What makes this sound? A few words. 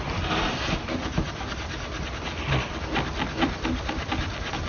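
marker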